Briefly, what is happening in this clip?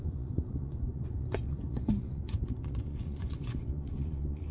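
Low engine and road rumble heard inside a car's cabin, steady while the car waits in traffic.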